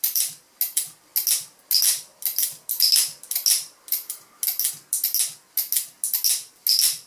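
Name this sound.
camera mount latch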